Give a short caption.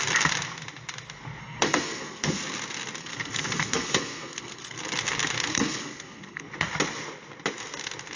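Aerial fireworks going off in a continuous barrage.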